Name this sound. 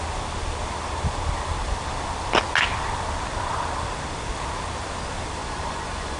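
slingshot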